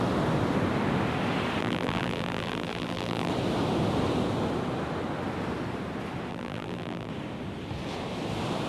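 Ocean surf breaking and washing up onto a beach: a continuous rush of waves that swells and eases about every four to five seconds.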